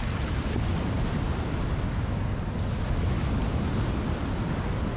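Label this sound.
ocean waves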